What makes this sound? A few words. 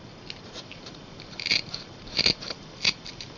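clock buttons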